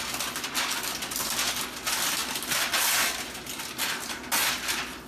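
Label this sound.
parchment paper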